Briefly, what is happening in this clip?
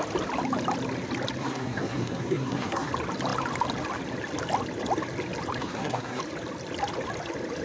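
Shallow stream water running and trickling, with small splashes as a hand dips a clear fish tank into the water to release the fish.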